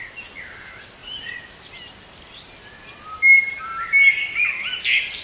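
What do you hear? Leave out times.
Small songbirds singing.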